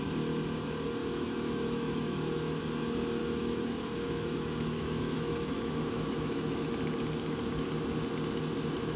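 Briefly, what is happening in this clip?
Twin 250 hp Yamaha outboard engines of a wooden speedboat running steadily.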